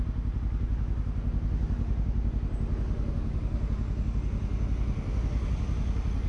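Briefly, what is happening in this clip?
Kawasaki Ninja 300's parallel-twin engine idling steadily with the bike at a standstill.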